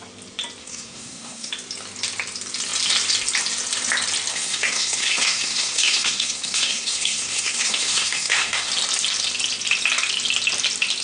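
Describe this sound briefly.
Egg-battered trevally fillets frying in hot oil in a nonstick frying pan, a crackling sizzle.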